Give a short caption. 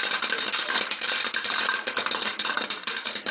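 Homegrown popcorn popping hard inside a covered aluminium pan on the stove.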